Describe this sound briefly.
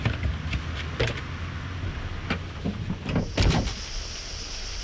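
Knocks and clunks of a plastic cooler being handled in a car's boot.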